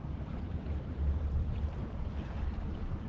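Wind buffeting the microphone aboard a center-console boat on open water, a steady low rumble mixed with water noise.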